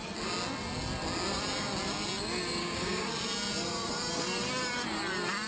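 Several 1/5-scale petrol RC cars' small two-stroke engines running on the track, revving up and down over one another, with one sharp rev sweeping up and down near the end.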